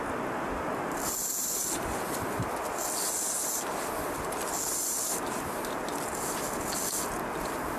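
Wind rushing steadily over the microphone, with three short bursts of high hiss a second or so apart and a fainter one later.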